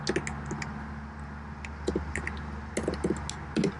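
Typing on a computer keyboard: a word tapped out key by key in irregular clusters of light clicks, most of them in the last second and a half.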